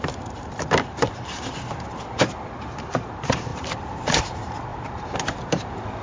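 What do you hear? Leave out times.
Irregular clicks, taps and knocks of hard plastic as the BMW E46's cabin microfilter housing and cowl cover are handled and worked loose by hand, over a steady low background noise.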